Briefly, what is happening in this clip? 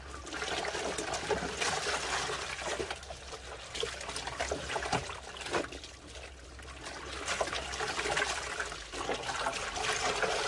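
Water trickling and splashing.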